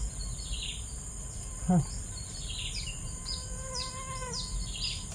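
Forest birds giving short, falling chirps again and again, over a steady high-pitched insect drone.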